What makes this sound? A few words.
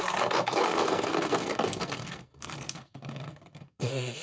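spinning tops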